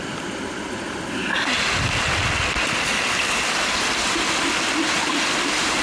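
Egg frying in hot oil in a steel wok, a steady sizzle that starts about one and a half seconds in, stirred with a wooden spatula that gives one sharp tap against the pan soon after.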